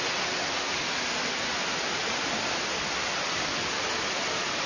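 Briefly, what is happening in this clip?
Waterfall plunging into a pool below, a steady, unbroken rushing hiss.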